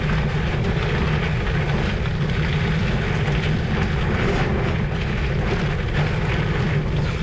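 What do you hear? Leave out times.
Wind rushing over the microphone of a cyclocross bike being raced, a loud, steady low rumble.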